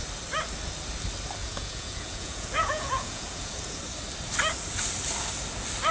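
Several short animal calls, a second or two apart, over a faint steady background noise.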